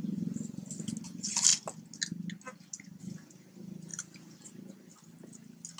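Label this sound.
monkey chewing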